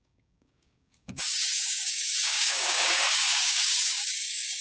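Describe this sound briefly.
Compressed-air blow gun blasting air through a pleated paper ATV air filter to blow out the dirt, in hissing bursts that start and stop sharply.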